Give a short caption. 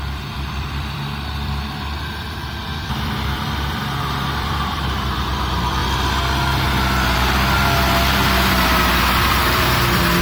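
Kubota M6040SU tractor's diesel engine running under load as the tractor churns through deep paddy mud.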